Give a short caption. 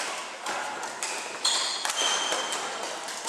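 Badminton rackets hitting shuttlecocks in a large reverberant hall: a steady run of sharp, irregular smacks from several games at once, with short high squeaks of sports shoes on the wooden court floor.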